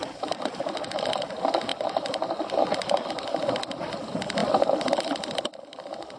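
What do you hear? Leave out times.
Riding noise of a cyclocross bike at race speed: tyres and frame rattling over rough off-road ground with air rushing over the microphone.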